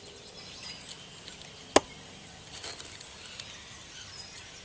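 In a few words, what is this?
birds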